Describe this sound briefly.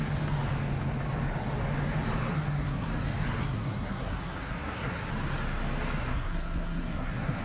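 Duramax V8 turbo-diesel of a GMC C7500 box truck running, heard from inside the cab: a steady low drone, unmuffled because the muffler is, as the driver believes, gone or cracked.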